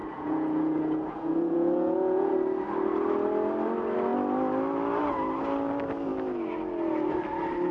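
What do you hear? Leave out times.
Lamborghini Gallardo LP 560-4's V10 engine, heard from inside the open-top cabin, its pitch rising and falling again and again as the car is driven hard around cones.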